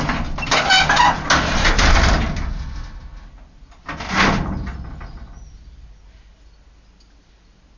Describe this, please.
Sound effects > Objects / House appliances
Garage door close
Closing a metal garage door. Recorded with Zoom H1.
bang, close, closing, Dare2025-06A, garage-door, metal-door, shutting, slam